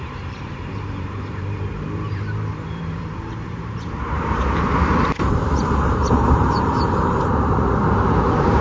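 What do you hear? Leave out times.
A train drawing near on the line.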